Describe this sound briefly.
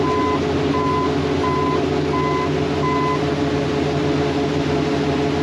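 Farm machinery running steadily at working speed: the John Deere 9670 STS combine's engine and unloading auger and the tractor engine, while corn pours into the grain cart.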